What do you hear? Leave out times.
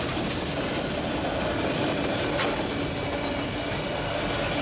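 Freight train of enclosed autorack cars rolling past at close range: a steady heavy rumble and rattle of the cars, with steel wheels clacking now and then over the rail joints.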